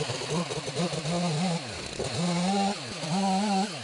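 Chainsaw cutting through a log, its engine pitch sagging and coming back up several times as the chain works through the wood.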